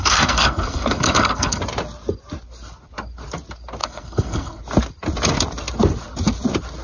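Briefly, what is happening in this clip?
Irregular rustling and scraping as a yellow flexible gas line is pulled by hand up through the plastic sheeting under a house.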